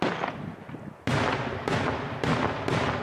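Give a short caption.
Daytime aerial fireworks shells bursting as loud bangs, each trailing off in a long rolling echo.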